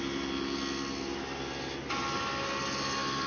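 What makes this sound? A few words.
CNC wood lathe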